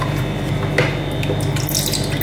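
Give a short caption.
Porridge being made at a kitchen counter: milk poured from a carton into a ceramic bowl and oats shaken in from a bag, with sharp clinks and knocks of the bowl and packaging.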